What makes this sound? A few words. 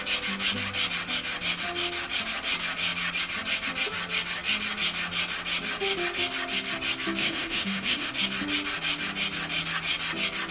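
sanding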